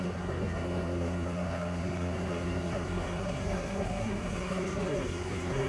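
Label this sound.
combine harvester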